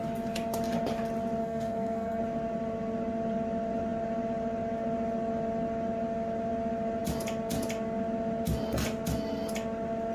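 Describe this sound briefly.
Electric welder tack-welding the steel tubing of a shopping cart frame: three short crackling bursts of arc.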